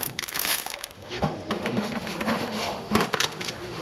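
Small hard pellets, the filling for aslatua gourd shakers, rattling and clicking as they fall from a hand into a plastic bucket. The clicks come irregularly, in a cluster about half a second in and again around three seconds in, with a short laugh at the start.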